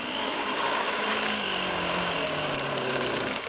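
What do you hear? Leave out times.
Radio-controlled model speedboat's motors running with a steady high whine.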